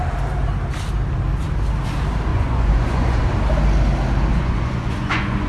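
Honda Accord K24A four-cylinder idling through a newly fitted Blitz Nur-Spec aftermarket muffler: a steady low drone. A brief sharper sound cuts in about five seconds in.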